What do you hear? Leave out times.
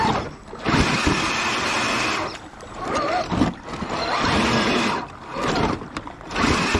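Axial SCX10 III RC rock crawler's brushless motor and geared drivetrain whining in short on-off throttle bursts, some rising in pitch, as it crawls through shallow water over rock, with water splashing around the tyres.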